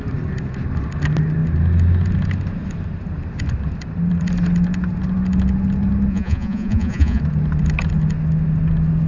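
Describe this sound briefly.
Inside a moving coach: steady low engine and road rumble with a hum that shifts up and down in pitch, and frequent small rattles and clicks from the cabin.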